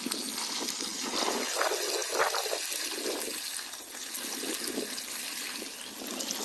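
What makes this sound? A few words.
frying oil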